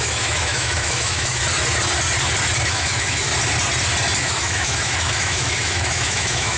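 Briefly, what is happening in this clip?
Carbureted V8 engine of a 1967 Mustang drag car idling steadily while its carburetor is adjusted with a screwdriver.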